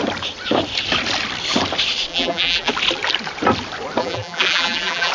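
Water lapping and slapping against the hull of a fishing boat in irregular knocks and splashes, a few each second.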